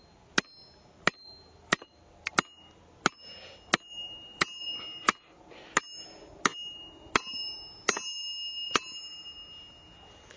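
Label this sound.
hammer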